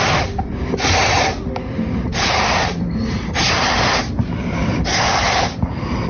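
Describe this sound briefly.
Mouth atomizer blowing watercolour paint from a jar.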